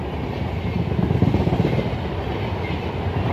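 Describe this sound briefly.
Sanghamitra superfast express passing close at speed.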